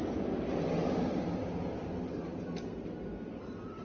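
Rumble of a steel roller coaster train running along its track, swelling about a second in and then fading.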